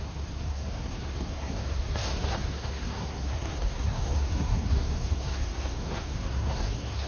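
Outdoor bush ambience: scattered short bird chirps and whistles over a steady high-pitched whine and a low rumble, with one sharp click about two seconds in.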